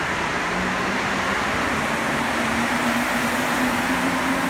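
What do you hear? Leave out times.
Montreal Metro rubber-tyred trains.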